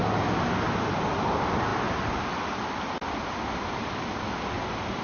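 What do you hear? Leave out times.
A flood-swollen river pouring over a concrete dam: a steady rush of falling water.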